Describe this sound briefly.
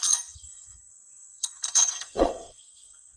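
Scattered metallic clinks and knocks of timing gears and bolts being handled and seated on a Perkins 4.236 diesel's front timing case, over a steady high-pitched whine.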